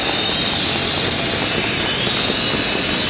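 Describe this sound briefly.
A large arena crowd applauding and cheering at length, with shrill whistles rising over the clapping.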